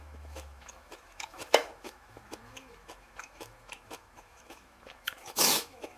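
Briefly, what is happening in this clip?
Close-miked eating and handling sounds.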